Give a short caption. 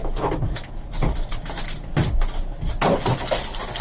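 Cardboard box of Panini Signature Series baseball cards being handled and opened by hand: a string of light knocks and scrapes of cardboard.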